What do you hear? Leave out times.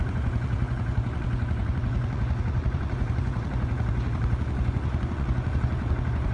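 Swaraj mini tractor's diesel engine running steadily under load, driving a power thresher.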